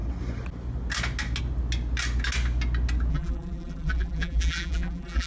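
Aluminium foil crinkling and crackling over a plastic cup as a wooden popsicle stick is pushed through it, in clusters of sharp crackles about a second in, around two seconds in, and again near the end.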